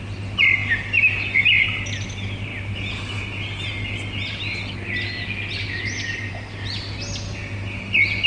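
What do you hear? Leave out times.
Small birds chirping throughout, with four louder bursts of rapid trilled calls, over a low steady hum.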